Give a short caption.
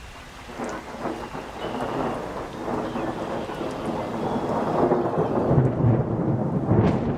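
Loud thunder.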